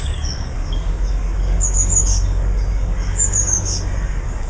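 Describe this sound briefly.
Small birds singing.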